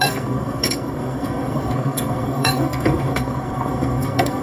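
A metal fork clinking and scraping against a glass bowl of noodles while eating: about nine scattered sharp clinks, the loudest just after the start and about two and a half seconds in. A steady low hum runs underneath.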